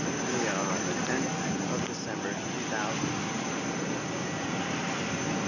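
Steady engine rumble of the Staten Island Ferry under way, with other passengers talking in the background and a single click about two seconds in.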